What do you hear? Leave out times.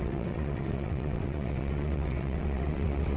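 Volvo FH16 750's 16-litre straight-six diesel heard from inside the cab, running with a low rumble as the truck accelerates.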